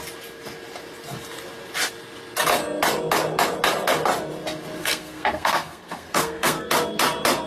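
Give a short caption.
Light hammer taps and knocks on a wooden frame-saw part and metal G-clamps, tapping the frame into square.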